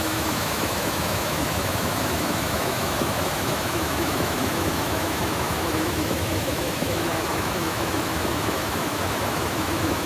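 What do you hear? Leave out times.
Stream water rushing steadily close by, as in a small cascade, a constant, even sound of running water.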